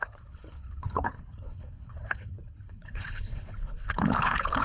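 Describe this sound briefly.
Swimming pool water sloshing and splashing around a camera held at the surface and dipped under.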